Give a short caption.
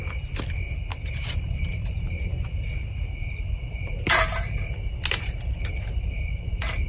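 Dry brush and branches rustling as they are pulled and carried by hand.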